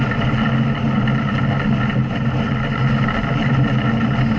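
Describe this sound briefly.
Tkt48 steam tank locomotive running under way, heard close beside its boiler as a steady, even hum of constant pitch.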